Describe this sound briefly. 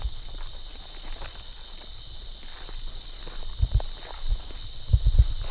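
A steady high-pitched chorus of night insects.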